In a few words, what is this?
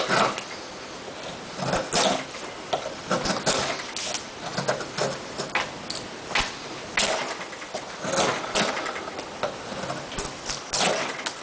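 knife carving wood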